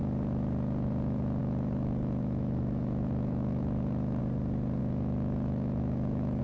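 Triumph Scrambler 1200 XC's 1200 cc parallel-twin engine running steadily at an even cruising speed, its pitch holding level with no revving up or down.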